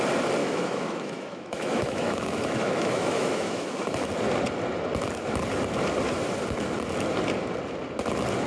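Aerial fireworks bursting and crackling in a dense, continuous barrage, with a fresh volley starting suddenly about one and a half seconds in.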